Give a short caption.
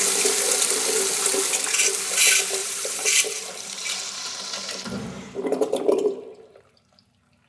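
Crane Manhattan urinal flushing.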